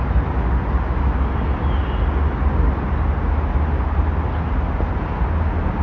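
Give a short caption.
Steady low rumble of outdoor background noise.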